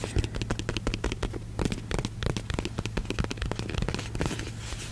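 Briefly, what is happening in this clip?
Close-miked ASMR trigger sounds: faint, rapid clicks and crackles in irregular clusters.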